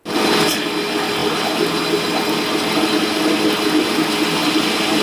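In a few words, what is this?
mixer grinder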